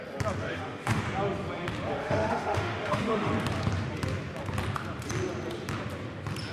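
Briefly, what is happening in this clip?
Indoor basketball game in a gymnasium: a basketball bouncing on the hardwood court amid indistinct voices of players and spectators.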